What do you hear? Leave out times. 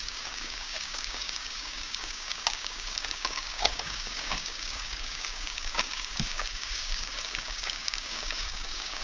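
Hollow concrete blocks being set and shifted on a block wall, giving scattered short knocks and scrapes.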